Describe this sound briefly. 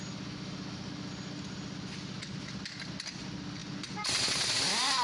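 Pneumatic impact wrench on truck wheel nuts.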